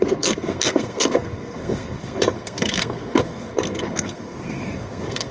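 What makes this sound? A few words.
ratchet wrench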